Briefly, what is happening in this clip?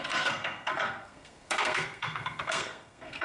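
Metal clanks and knocks of hitch-carrier parts being handled and fitted under a motorcycle, with two runs of rapid, even ticking.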